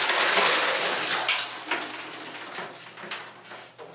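Ice cubes poured from a bowl into bathwater: a splashing pour that tapers off after about two seconds, then a few scattered clinks and splashes.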